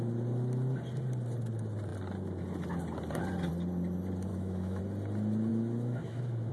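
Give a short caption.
Mitsubishi 4G63 inline-four engine of a DSM car heard from inside the cabin.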